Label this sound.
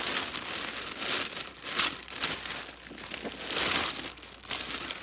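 plastic bag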